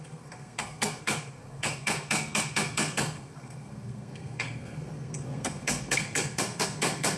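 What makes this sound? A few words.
jeweller's tools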